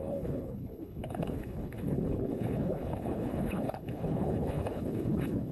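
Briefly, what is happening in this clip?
Wind buffeting an action camera's microphone as a tandem paraglider descends and lands, a loud low rumble.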